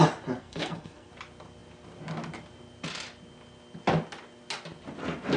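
IBM Model M keyboard being shifted and set into place on a desk: irregular knocks, clatter and scrapes of its plastic case against the desk and the things around it.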